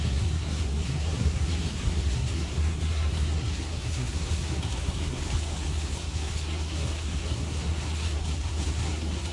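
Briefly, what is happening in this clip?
Heavy rain beating on a car's windshield and roof, heard inside the moving car's cabin over a steady low road and engine rumble.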